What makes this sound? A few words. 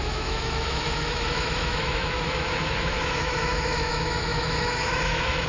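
quadcopter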